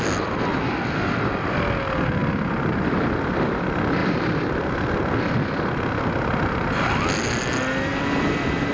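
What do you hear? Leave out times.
Bixler RC plane's electric motor and propeller heard from on board in flight.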